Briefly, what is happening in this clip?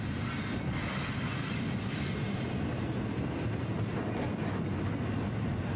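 Union Pacific double-stack intermodal container train rolling past: a steady rumble of steel wheels on rail with repeated clicking over the rail joints.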